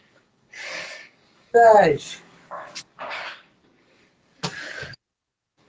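A woman breathing hard in short puffs while exercising, with one loud vocal cry that falls in pitch about one and a half seconds in, the loudest sound here.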